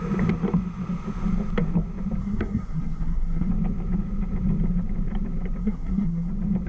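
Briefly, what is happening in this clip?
Street traffic: cars driving past with a loud, uneven rumble, and a few sharp clicks.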